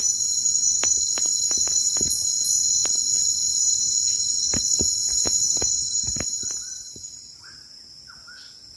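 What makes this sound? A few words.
insects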